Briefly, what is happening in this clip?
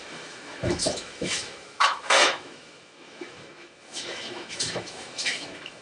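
Metal hand tools and small acrylic parts knocking and clinking against the vise and wooden workbench as they are handled and set down: about a dozen separate sharp knocks.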